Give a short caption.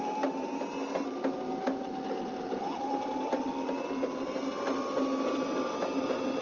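Electric drive motor of a 72-volt Crazy Cart whining as it runs, with tyre noise on concrete.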